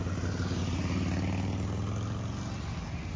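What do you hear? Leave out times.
Motorcycle engine running on the move, its note rising and falling a few times with the throttle, while other vehicles pass several times.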